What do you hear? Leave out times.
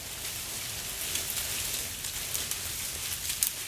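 Dry brush and fallen leaves rustling and crackling as a person pushes into a thicket and handles the branches, with scattered twig snaps and a steady low rumble underneath.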